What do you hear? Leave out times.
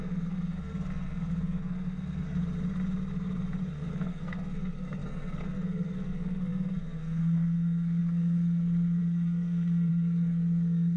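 Flying boat's propeller engine running steadily at high revs.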